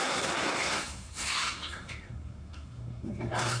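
Dishes and cutlery clattering in a kitchen, loudest over the first second with another short clatter about one and a half seconds in. A low steady hum comes in near the end.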